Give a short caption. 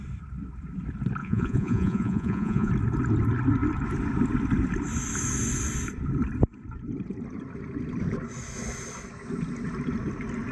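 Scuba diver breathing through a regulator underwater.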